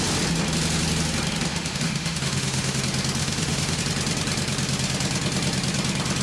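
Vintage V-twin motorcycle engine with exposed overhead valve springs idling with a rapid, even beat. Its note changes about two and a half seconds in.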